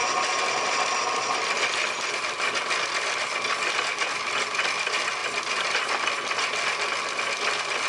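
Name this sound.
metal lathe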